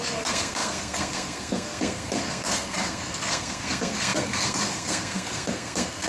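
Metal tongs and a steel spatula clanking and scraping against a steel karahi wok as chicken is stirred and tossed: irregular sharp knocks, about two or three a second, over a steady hiss of frying over the gas flame.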